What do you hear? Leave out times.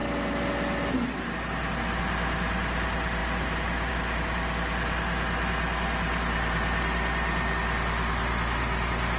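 Scania 114.380's 11-litre straight-six diesel idling steadily.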